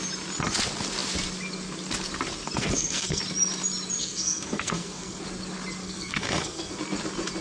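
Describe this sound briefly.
Irregular footsteps crunching over loose rocks and dry leaf litter in a dry creek bed, a few steps louder than the rest. Faint high insect chirps sound in the background.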